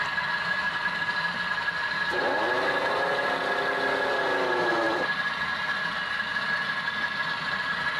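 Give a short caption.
HO-scale ALCO RS-1 model diesel's DCC sound decoder playing a steady engine idle through its small speaker, with a thin, high, constant whine.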